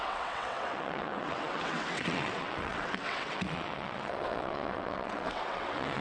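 Ice hockey skates scraping and carving on the ice, with sticks and puck clacking a few times.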